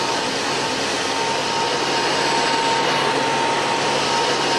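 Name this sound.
vacuum cleaner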